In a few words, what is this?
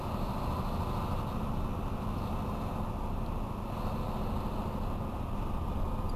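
bus engine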